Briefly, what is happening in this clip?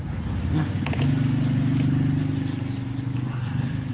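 A motor vehicle engine running nearby with a low, steady drone.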